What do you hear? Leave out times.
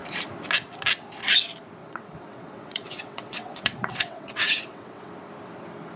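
Stone pestle pounding chili paste in a granite mortar.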